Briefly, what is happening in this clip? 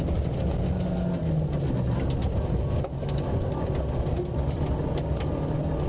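Nissan Micra K11 rally car's engine heard from inside the cabin, revving hard. Its pitch climbs, drops sharply at gear changes and lifts, and climbs again.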